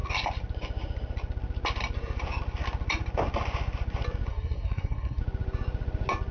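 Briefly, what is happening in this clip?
Metal clutch plates and steels from a Ford C4 automatic transmission clinking and clattering as they are handled and lifted out of the clutch drum.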